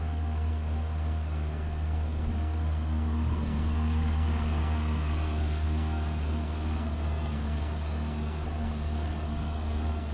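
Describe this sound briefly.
Motorboat engine running at a steady cruising drone while under way.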